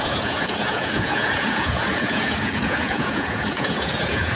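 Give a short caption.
Live-steam garden-scale train running along its track, heard from a camera riding on the train: a steady rapid clatter with many sharp clicks.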